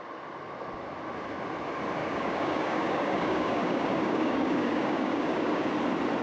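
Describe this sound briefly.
Electric commuter train passing by.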